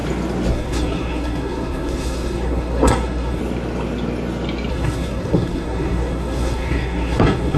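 A few sharp clicks or taps over a low, steady room background: one about two and a half seconds in, a faint one later, and the loudest near the end.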